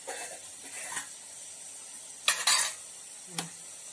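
Metal ladle scraping against the side of a metal cooking pot as cooked biryani rice is stirred and fluffed. There are four short scrapes, the loudest about two and a half seconds in.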